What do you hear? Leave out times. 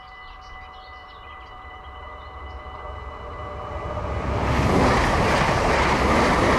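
Dutch level-crossing warning bells ringing rapidly and without a break.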